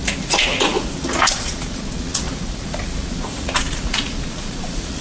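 Handling noise: scattered short clicks and rustles of clothing and gear over a steady low rumble, as a hand holds a meter up to a door.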